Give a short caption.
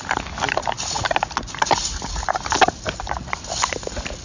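Bernese mountain dog chewing and gnawing, heard close up.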